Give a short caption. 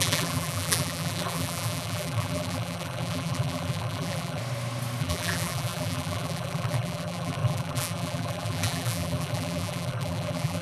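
Duck pieces sizzling as they are stir-fried in a steel wok. A metal spatula scrapes and clanks against the pan now and then, over a steady low hum.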